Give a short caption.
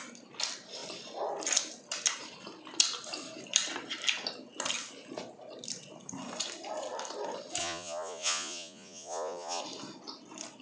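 Close-miked eating sounds: fried chicken being bitten and chewed, with a steady run of crisp crunches and clicks over wet chewing and mouth sounds.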